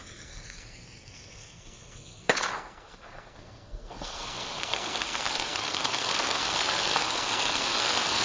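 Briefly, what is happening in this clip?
Ground fountain firework (a "volcano") hissing as it sprays sparks.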